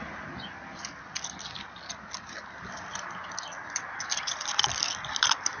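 Mouth noises close to the microphone: a scatter of small wet clicks and smacks of lips, tongue and teeth, getting busier towards the end, with one sharper click about five seconds in.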